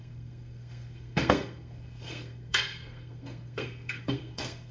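Stainless steel mixing bowls and a spatula clattering on a kitchen counter: a sharp knock about one and a half seconds in, then several lighter knocks and scrapes.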